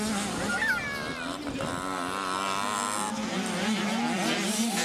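Several mini motocross bikes' engines revving as they race over the track, their pitch rising and falling with the throttle.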